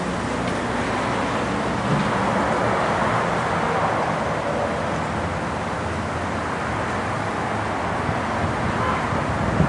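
A steady, even rumble of distant vehicle noise with no clear pitch. A couple of brief knocks come near the end.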